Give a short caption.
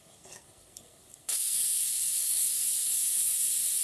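Aluminium pressure cooker whistling.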